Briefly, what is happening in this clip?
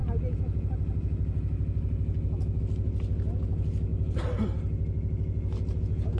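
Steady low drone of an idling engine, running evenly without change, with faint voices in the background and a couple of short knocks.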